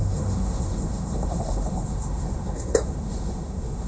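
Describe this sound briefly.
A few sharp clicks and taps of compressor-head parts being handled.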